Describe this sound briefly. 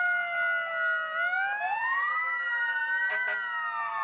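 Several emergency vehicle sirens wailing at once, their rising and falling tones overlapping and out of step.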